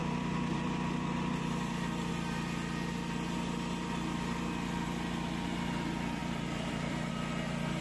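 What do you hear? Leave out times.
Portable horizontal band sawmill running steadily, its engine droning while the band blade rips lengthwise through a stack of slab boards on the final edging pass.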